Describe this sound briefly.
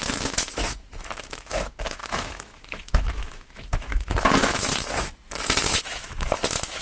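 Slime being squeezed, pressed and stretched by hand, crackling and crunching continuously, with brief breaks between presses.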